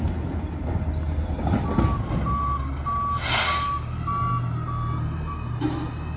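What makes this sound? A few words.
garbage truck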